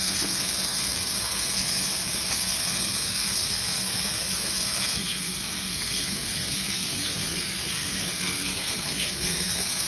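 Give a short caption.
Kitchen faucet running steadily into a stainless steel sink as hands are washed under the stream.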